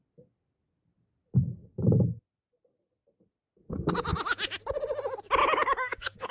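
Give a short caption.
A few dull thumps.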